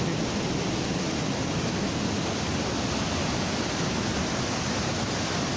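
Samandere Waterfall and its whitewater stream rushing through a rocky gorge: a steady, even roar of falling and churning water.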